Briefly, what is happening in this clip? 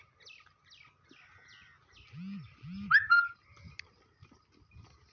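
A herd of goats with a few short bleats, over a steady high-pitched insect buzz.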